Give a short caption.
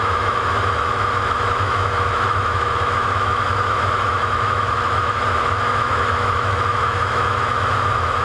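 Single-engine aerobatic propeller plane in flight: piston engine and propeller running steadily, mixed with wind rush over the wing-mounted camera.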